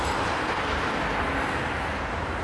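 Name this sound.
traffic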